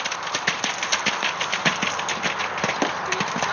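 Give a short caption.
A ridden horse's hooves striking wet sand arena footing, a quick, irregular run of hoofbeats.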